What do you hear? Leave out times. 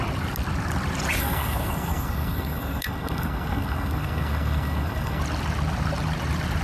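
River water flowing along the bank, a steady even rush.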